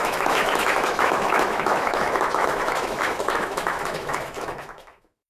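Audience applauding: a dense patter of many hands clapping that thins toward the end and cuts off suddenly about five seconds in.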